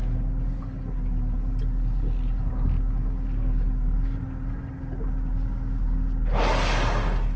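Low steady rumble of the small boat's idling outboard motor. About six and a half seconds in, a gray whale surfaces and blows: one loud whooshing exhalation lasting about a second.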